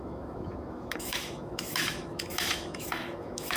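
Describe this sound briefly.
Unripe green papaya being shredded with a hand-held julienne peeler.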